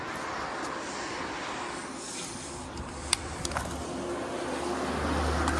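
A motor vehicle's engine running, its low rumble growing louder through the second half, with a few sharp clicks over it.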